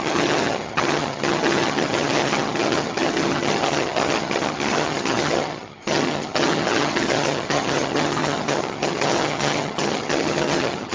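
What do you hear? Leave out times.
A long chain of firecrackers going off in rapid, unbroken crackling.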